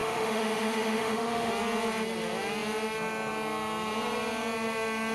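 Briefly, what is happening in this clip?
Tuned 50–80 cc scooter engines doing a stationary burnout, one held at a high, steady buzzing pitch throughout.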